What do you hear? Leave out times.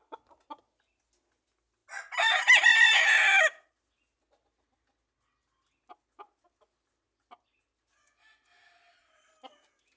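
Game roosters crowing.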